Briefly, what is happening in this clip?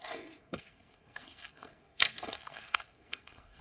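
Dry bamboo stems, twigs and leaf litter crackling and snapping as a hand pushes into a clump of bamboo.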